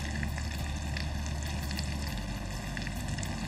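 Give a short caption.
Rice frying in oil and butter in a pan, a low steady sizzle with faint scattered ticks as it is stirred with a spatula to toast the grains.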